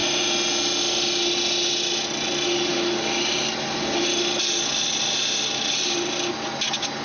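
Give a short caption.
DL 300 profile knife grinder's wheel grinding the wavy profile of a steel moulder knife under coolant spray, over a steady motor hum.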